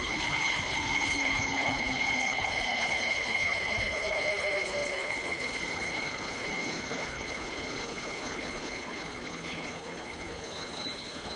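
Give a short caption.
Tsukuba Express TX-3000 series electric train pulling in and braking to a stop: wheels rumbling on the rails, and a whine from the traction motors that falls in pitch as the train slows, with a steady high squeal over it. After the train stops, a quieter steady hum remains.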